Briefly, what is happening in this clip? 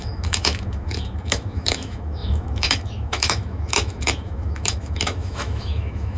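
Pressure flaking of a Flint Ridge flint point.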